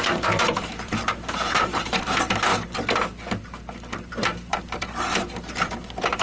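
An IDE ribbon cable and its plastic connector being handled and pushed onto a motherboard header: irregular rustling, rubbing and small clicks. A low steady hum runs underneath.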